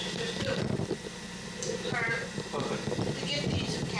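Indistinct talking from people in the room, with several short, sharp knocks, the loudest just before a second in and again near the end.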